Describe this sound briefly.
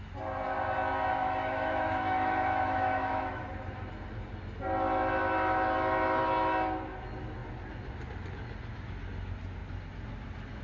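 The multi-chime air horn of a CSX diesel freight locomotive sounds five blasts for a grade crossing: long, shorter, long, a short one.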